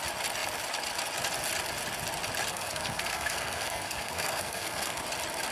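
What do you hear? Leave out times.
Bicycle riding along an asphalt path: a steady ticking, rattling mechanical hiss from the bike.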